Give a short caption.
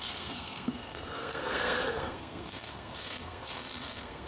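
1930s Gillette "New" long open-comb double-edge safety razor scraping through lathered stubble on the cheek.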